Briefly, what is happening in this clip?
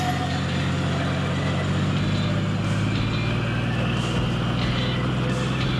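Electric winch motor running under load as it drags the truck sideways on its rope.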